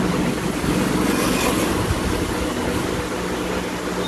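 Table-mounted industrial sewing machine running and stitching through layered fabric, a steady motor hum with rapid needle ticking. It is busiest through the middle and eases off near the end.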